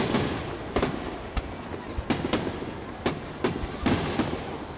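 Aerial firework shells bursting in quick succession: about a dozen sharp bangs at irregular intervals, some overlapping, each trailing off briefly.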